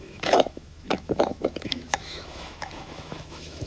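A child drinking milk through a straw and swallowing: a string of short, wet mouth clicks and gulps, the loudest about half a second in, with a cluster of them a second later.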